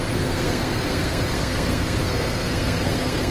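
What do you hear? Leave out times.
Loud, steady drone of a ship's engine room machinery.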